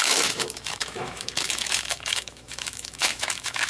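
Foil wrapper of a baseball card pack crinkling and tearing as the pack is opened, in irregular crackly bursts. The loudest burst comes right at the start, there is a quieter spell in the middle, and more crackles follow near the end.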